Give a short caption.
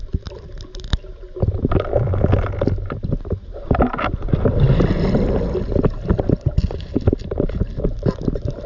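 Water gurgling and rushing against a camera in the water, in uneven surges with scattered knocks and clicks.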